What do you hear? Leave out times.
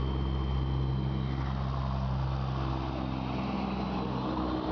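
A continuous alarm holding one steady high-pitched tone without a break, over street traffic.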